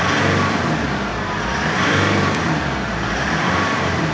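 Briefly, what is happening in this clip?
2011 Nissan D40 Navara's 2.5-litre four-cylinder turbo-diesel running, heard from inside the cab.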